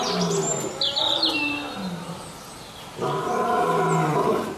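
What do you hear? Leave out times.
Lioness calling.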